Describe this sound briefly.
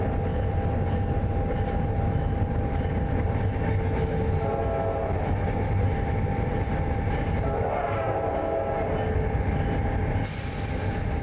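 EMD F40-hauled passenger train running on the rails, heard from its open rear platform: a steady rumble of wheels and diesel locomotive, with a few brief pitched tones over it.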